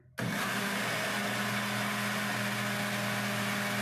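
Philco countertop blender switched on about half a second in, its motor starting abruptly and then running steadily as it blends thin cupcake batter with the flour just added.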